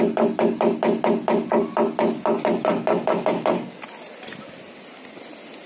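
Hammer tapping quickly and evenly at the base of a wooden post, about five strikes a second, stopping about three and a half seconds in.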